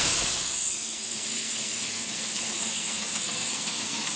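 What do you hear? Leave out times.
Sugarcane straw extrusion line running: a steady machine hum with hiss.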